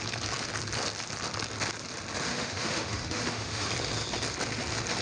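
Plastic bag crinkling and rustling continuously as crunchy kerupuk crackers are pulled out of it. The noise is dense and crackly, and it stops abruptly at the end.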